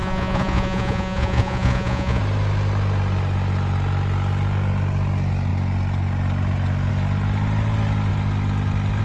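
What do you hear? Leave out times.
New Holland tractor's diesel engine running hard under load as it pulls a disc implement deep through sandy soil.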